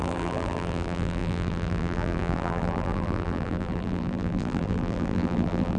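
Road traffic passing close by: tyre noise and engine hum from cars on a multi-lane road. Over the last couple of seconds a coach bus's engine hum grows louder as the bus draws alongside.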